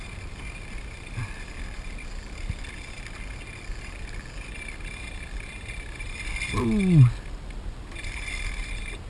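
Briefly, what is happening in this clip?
Steady wash of small sea waves lapping around a kayak, with wind noise.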